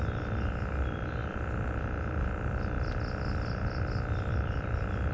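Outdoor ambience: a steady low rush under a constant hum. An animal call, a run of about eight quick high notes that fade out, comes in about three seconds in. A single sharp click sounds near the end.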